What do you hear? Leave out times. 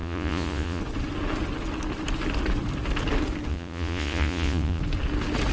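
Mountain bike descending a dirt trail, heard from a camera mounted on the rider: wind buffets the microphone, knobby tyres roll on packed dirt and gravel with a steady low hum, and the bike rattles and knocks over bumps throughout.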